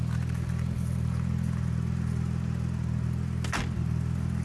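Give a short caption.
TVR S convertible's Ford V6 engine idling steadily.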